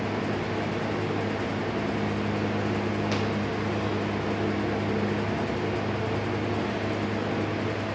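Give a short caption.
Steady mechanical hum with an even hiss, the room tone of a garage.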